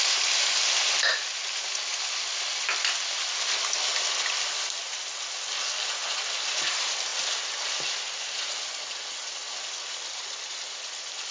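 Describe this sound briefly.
Browned ground beef and sausage sizzling in a skillet as jarred pasta sauce is poured in and stirred with a wooden spoon.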